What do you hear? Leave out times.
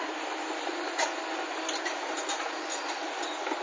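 JCB crawler excavator running steadily, with irregular sharp metallic clanks and short high squeaks.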